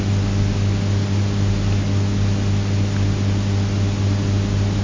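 Steady low electrical hum, pitched near 100 and 200 Hz, with a layer of hiss from an open microphone and amplifier line.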